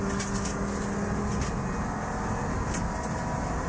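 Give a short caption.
Car engine running steadily under load, heard from inside the cabin.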